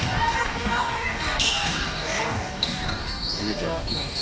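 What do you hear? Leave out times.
Basketball game sounds: the ball bouncing on a hardwood court amid background voices of players and spectators, echoing in a gymnasium.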